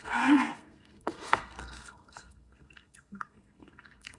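A person chewing a mouthful of instant noodles: a short noisy burst of mouth sound about half a second in, then a few small sharp clicks and faint wet mouth sounds that thin out.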